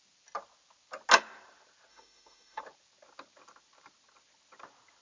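Scattered light clicks and taps of plastic fairing parts and a screwdriver being handled as a winglet is fastened to a motorcycle's front cowling, with one sharp knock about one and a half seconds in.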